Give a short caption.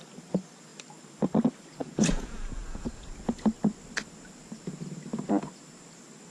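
Scattered clicks and knocks from fishing tackle and a plastic kayak hull during a spinnerbait retrieve.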